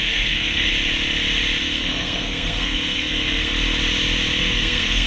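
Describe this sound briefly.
Dirt bike engine running while riding along, its pitch shifting with throttle changes, under a steady rush of wind and road noise.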